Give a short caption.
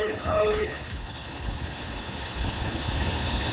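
Vietnam Railways D19E diesel-electric locomotive running slowly close by, its engine a deep steady drone.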